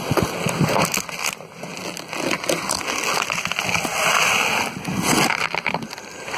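Handling noise from a wooden nest box lined with wood shavings: irregular sharp clicks and knocks with short bursts of rustling as the box is opened and the shavings are disturbed.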